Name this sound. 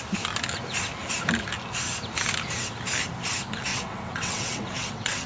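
spray can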